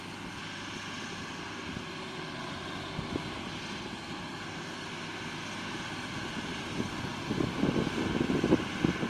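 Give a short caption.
Fendt tractor's diesel engine running steadily as it pulls a HAWE solid-manure spreader that is spreading, with a few dull thumps scattered through.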